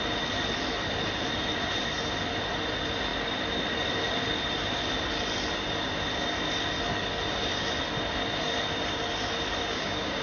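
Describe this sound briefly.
Small electric bead lathe spinning a wooden bead on a steel mandrel, running with a steady high-pitched whine, with the hiss of sandpaper pressed against the turning bead to polish it.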